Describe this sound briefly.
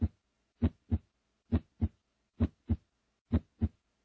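A slow, steady heartbeat.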